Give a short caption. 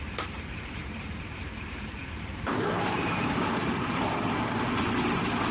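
Wheel loader's engine running low.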